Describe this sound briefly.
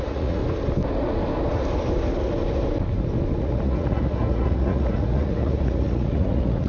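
Wind buffeting the microphone of a camera on a moving bicycle: a steady, loud rumble.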